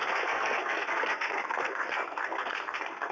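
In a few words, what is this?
applause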